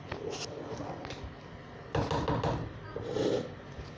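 Kitchen handling noises: a quick run of four or five sharp knocks and clatters about two seconds in, then a brief softer rustle.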